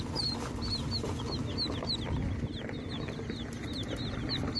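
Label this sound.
chick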